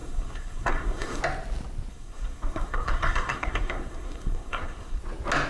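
Small metallic clicks and taps from hardware on a mini bike's clutch band brake as its cable adjustment is backed off slightly, with a quick run of rapid ticks about three seconds in and a sharper click near the end.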